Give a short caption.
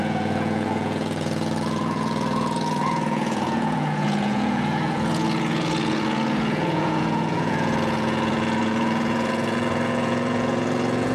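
Hot rod engine held at high revs during a smoky burnout, its rear tyres spinning on the tarmac.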